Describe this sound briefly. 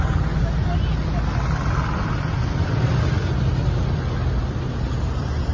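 SUVs in a slow convoy rolling past one after another, their engines running at low speed, with indistinct chatter of people in the background.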